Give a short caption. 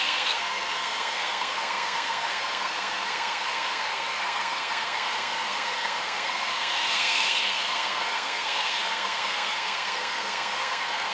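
Heat gun blowing hot air steadily onto an LED bulb's circuit board to soften the solder and free an LED. A few brief higher-pitched sounds rise over the steady noise.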